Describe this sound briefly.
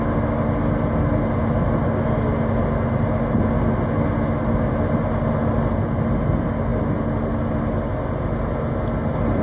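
Heavy engine running steadily at a constant speed, a continuous low rumble with a faint hum that comes and goes.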